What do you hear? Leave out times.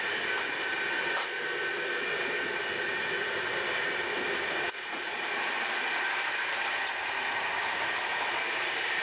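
Running noise of a moving passenger train heard from inside its vestibule and coach: a steady rush of wheels on rails with several steady high ringing tones.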